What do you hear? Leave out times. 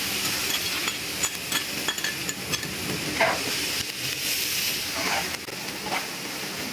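Chopped onions and cabbage sizzling in oil in a frying pan, with a steady hiss. They are being stirred, and the cooking utensil makes frequent short clicks and scrapes against the pan.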